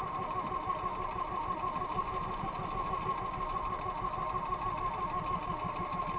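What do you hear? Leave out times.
Small engine of a motorized outrigger fishing boat running steadily at constant speed while under way, with water rushing along the hull.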